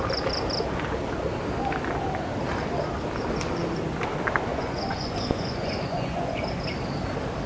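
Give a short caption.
Insects chirping in short, repeated pulse trains over steady low outdoor background noise, with scattered faint ticks.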